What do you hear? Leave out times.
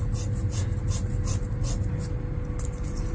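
Rubber eraser scrubbing back and forth on paper in short repeated strokes.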